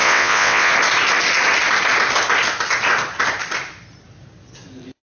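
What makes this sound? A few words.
applause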